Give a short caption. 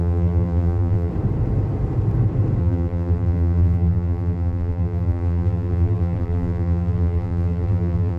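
Steady low rumble of a car driving: engine and road noise holding even, with no revving or braking.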